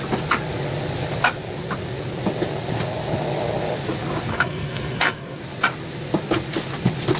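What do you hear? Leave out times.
Packaged goods being handled and set onto store shelves from a cardboard box: scattered clicks, knocks and rustles of packets and cans, over a steady low hum.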